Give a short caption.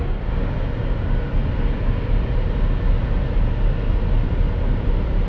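Steady low rumble of the ro-pax ferry Mega Express, its engines and machinery droning evenly as the ship moves in close.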